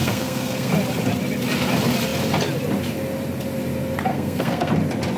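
Excavator's diesel engine running steadily with a held whine, and scattered knocks and thuds as the bucket works and drops earth into the pit.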